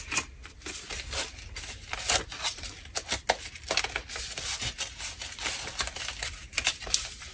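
Paper dollar bills being handled and counted out by hand: faint, irregular rustles and flicks of paper.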